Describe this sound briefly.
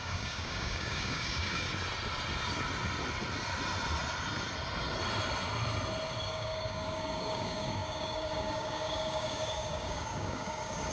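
Boeing 747's four jet engines running during the landing roll.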